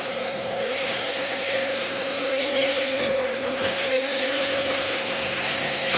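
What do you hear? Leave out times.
Forbes wet-and-dry canister vacuum cleaner running steadily while vacuuming a floor: a constant rushing suction with a steady pitched whine from the motor.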